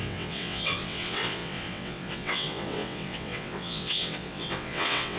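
Metal spoon clinking and scraping against a glass dish and glass cup while scooping set mousse: about five short clinks, the loudest a little after four and a half seconds in.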